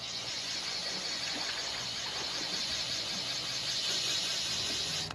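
Steady high-pitched chorus of rainforest insects, cutting off abruptly near the end.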